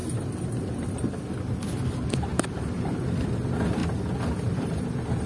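Car driving slowly up a cobblestone street, heard from inside the cabin: a steady low rumble of engine and tyres on the cobbles, with a few light knocks about one and a half to two and a half seconds in.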